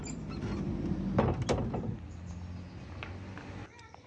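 Wooden door being pulled open, a low scraping rumble with two sharp knocks about one and a half seconds in.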